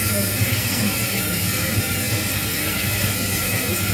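0 gauge model goods wagons rolling along the track in a steady low rumble, under an even hiss.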